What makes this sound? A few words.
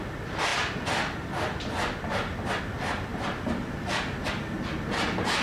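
palette knife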